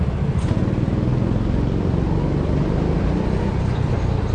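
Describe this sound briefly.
Go-kart engine running loud and steady at speed. A few high-pitched tyre squeals come through the corners.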